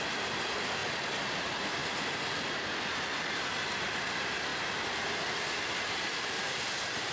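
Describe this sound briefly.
Freight cars of a long mixed freight train rolling past close by: a steady rush and rumble of steel wheels on rail, with a thin high wheel squeal over it.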